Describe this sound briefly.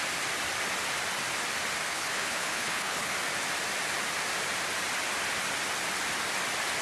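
Steady rain, an even hiss with no single drops standing out.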